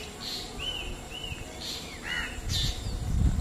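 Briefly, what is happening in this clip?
Birds calling.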